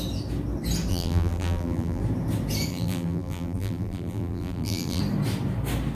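Short high-pitched animal chirps, about five of them a second or two apart, over a low steady background hum.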